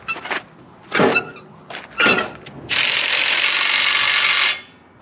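Knocks and clanks from a half-track's track being worked onto its wheels, a few sharp hits in the first half. Then a steady hiss for about two seconds that stops abruptly.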